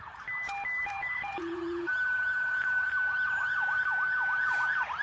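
Fire dispatch alert tones over a radio: a few quick alternating beeps, a short low tone, then one long steady high tone of about three seconds. These announce the call that follows. Under them an emergency-vehicle siren yelps up and down about three times a second.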